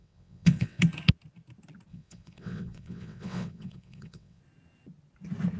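Keyboard typing heard through a video-call microphone: three sharp clicks about half a second in, then fainter scattered taps and rustles.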